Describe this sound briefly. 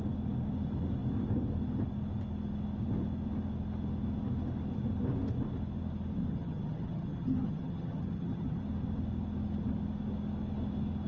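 Steady running noise of a moving Trans-Siberian passenger train heard from inside the compartment: a continuous low rumble of the wheels on the rails with a faint high steady whine.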